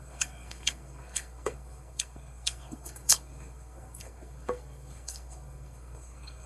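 Close-up eating sounds: a person chewing soft braised pork ribs and rice, with irregular sharp mouth smacks and clicks and the wooden spoon knocking against a plastic rice container. A low steady hum runs underneath.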